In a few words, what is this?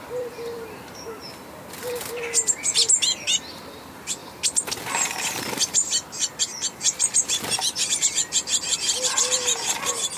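songbird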